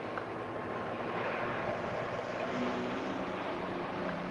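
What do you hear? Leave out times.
Rally cars, among them an Opel Corsa, racing on a sand track: engines running hard under a broad rush of noise that grows gradually louder.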